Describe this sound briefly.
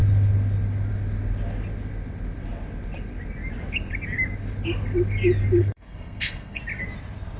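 Birds chirping and calling.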